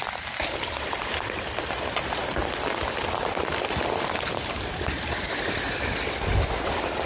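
Rain falling, a steady hiss with many separate drops ticking and pattering on a surface, growing heavier about half a second in.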